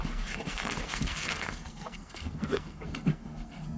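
Vizsla puppy and goldendoodle play-wrestling: panting with irregular scuffles and rustles on grass.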